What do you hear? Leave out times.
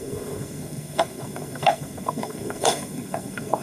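Scattered small clicks and taps.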